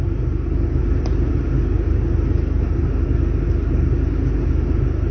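Steady low rumble of the Chery Tiggo 8 heard inside its cabin, with a few faint clicks.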